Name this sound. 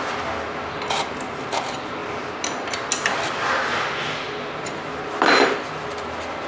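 power tool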